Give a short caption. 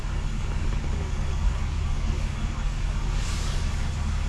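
Steady low rumble of a passenger train carriage interior, heard from inside the cabin.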